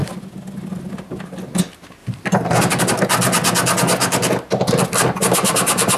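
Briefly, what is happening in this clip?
Rapid, evenly spaced clicking from a tool undoing the Torx 25 screws that hold a car's tailgate lock unit. It comes in three runs.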